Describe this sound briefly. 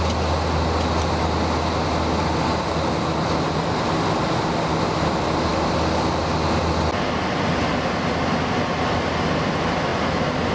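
Steady rush of airflow and engine noise on a Boeing 737 flight deck in cruise, with a faint low hum.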